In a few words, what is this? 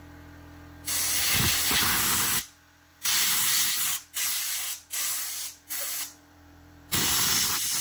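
compressed air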